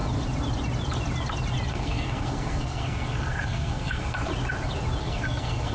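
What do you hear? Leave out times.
Wild turkeys calling, faint.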